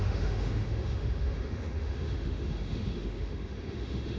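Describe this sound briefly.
Freight train tank cars rolling past, with a steady rumble and steel wheels clicking repeatedly over the rail.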